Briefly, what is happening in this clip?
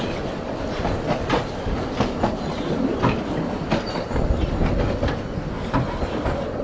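Vale of Rheidol narrow-gauge railway carriage running slowly over the track: a steady rumble from the wheels, with many sharp clicks and knocks from the rail joints and points.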